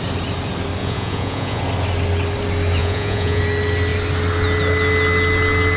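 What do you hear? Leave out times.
Electric motor and propeller of an FMS 1500mm Cessna 182 RC model plane in flight: a steady whine, slowly growing louder as it flies.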